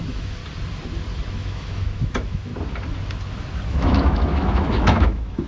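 Slide-out cooler seat being pulled out from under a boat's leaning post: a few sharp clicks, then a louder scraping slide about three and a half seconds in.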